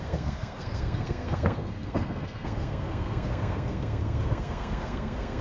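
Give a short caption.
Boat under way across open sea: a steady, loud rumble of the motor and rushing water, with wind buffeting the microphone.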